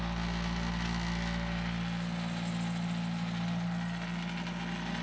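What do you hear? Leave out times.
Electric motor of a homemade vibrating concentrator and screener running with a steady hum. A garden-hose spray nozzle hisses as water flushes ore slurry through the bucket screen.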